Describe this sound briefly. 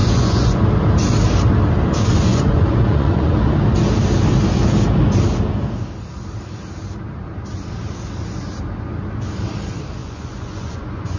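Gravity-feed compressed-air paint spray gun hissing steadily while spraying sealer and base coat onto motorcycle body panels.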